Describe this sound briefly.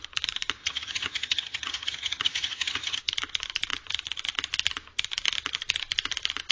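Continuous fast typing on a Cloudline mechanical keyboard with lubed, filmed Cherry MX Black linear switches, an aluminium plate in an O-ring mount, and GMK ABS keycaps: a dense stream of keystrokes with a couple of short pauses.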